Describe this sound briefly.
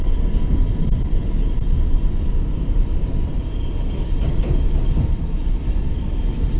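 Inside an R179 subway car running on the A line: a loud, steady rumble of wheels on rail, with a thin steady whine above it and a few sharp clicks.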